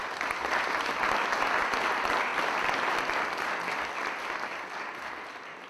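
Audience applauding, swelling quickly at the start and then slowly dying away.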